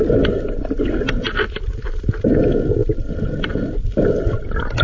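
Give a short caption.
Muffled water gurgling and sloshing around a spearfisher swimming in the sea, with scattered small clicks.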